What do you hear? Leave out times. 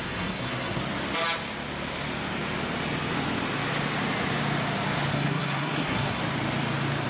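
Road traffic on a hill bend: a bus engine running with a steady low drone, and several short vehicle horn toots spaced through, about five in all.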